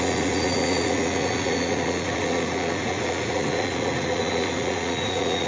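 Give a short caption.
Whirlpool AWO12963S front-loading washing machine spinning its drum.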